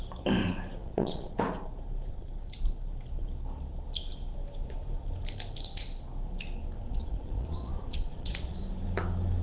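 Close-up eating sounds: boiled shellfish shell being cracked and pulled apart by hand, with wet squishing and crackling clicks, mixed with mouth sounds of chewing.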